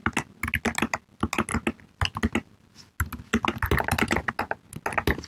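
Computer keyboard typing, faint: two quick runs of keystrokes with a short pause of about half a second between them.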